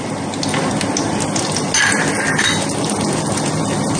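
Dried manathakkali (black nightshade) and sundakkai (turkey berry) vathal frying in hot sesame oil, a steady light crackle with a couple of sharper cracks about two seconds in.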